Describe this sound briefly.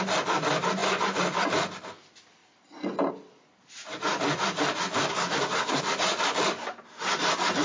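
Japanese pull saw cutting through a wooden bar stool leg in quick back-and-forth strokes, stopping a few times for brief pauses. The saw runs flush against a plywood guide to cut the leg off square, and it cuts through smoothly.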